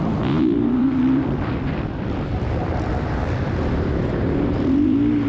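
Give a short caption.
Motocross bike engine, heard close up from on the bike at racing speed, its pitch rising and falling again and again with throttle and gear changes.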